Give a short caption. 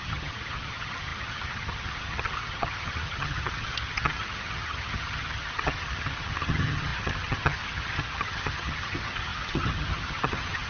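Rain pattering steadily on the lake water, with a few dull thumps.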